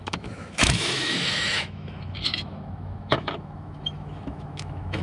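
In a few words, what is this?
impact driver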